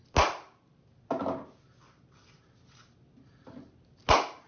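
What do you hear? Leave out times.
Hammer taps on a wooden body plane, about eight sharp knocks in ones and pairs with pauses between. Each tap on the plane body backs the iron out to make the cut shallower.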